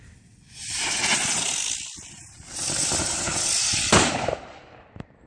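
A Gang Blaster ground firework hissing loudly as it burns, in two stretches of about a second and a half each. The second stretch ends in a sharp bang, and a small pop follows about a second later.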